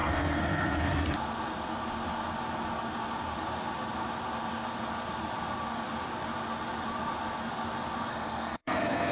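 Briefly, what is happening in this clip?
Traeger Lil' Tex pellet grill running on its smoke setting: a steady fan hum, with a few abrupt cuts where the recording jumps.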